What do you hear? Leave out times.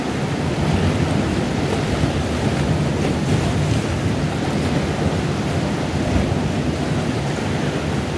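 Sea surf washing among the rocks of a narrow coastal gorge, a steady rush of water.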